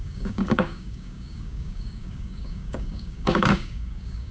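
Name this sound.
metal parts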